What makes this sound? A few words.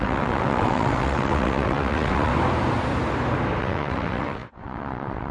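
road traffic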